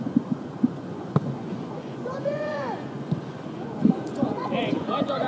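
Pitch-side sound of a football match: light thumps of feet and ball on grass, with a sharper knock about a second in as the ball is struck for the free kick. Players then shout and call to each other, briefly around the middle and again near the end.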